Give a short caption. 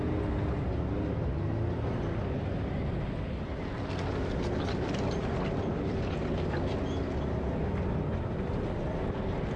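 Can-Am Maverick X3 side-by-side's engine running steadily as it drives along an off-road trail, its pitch wandering up and down with the throttle.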